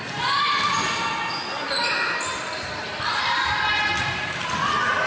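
Basketball game in a gymnasium: a ball bouncing on the hardwood court under the voices of players and spectators, all echoing in the large hall.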